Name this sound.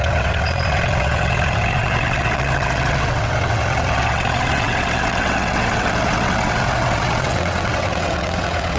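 tractor engine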